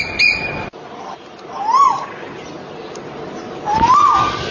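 Asian koel calling twice, about two seconds apart, each call a single note that rises then falls. A few short high pips sound at the very start.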